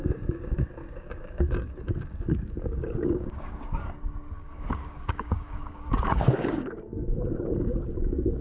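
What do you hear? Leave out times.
Underwater sound picked up by a diver's camera: a muffled low rumble and gurgling of water with a steady droning hum running under it. Several louder swishes of water break in.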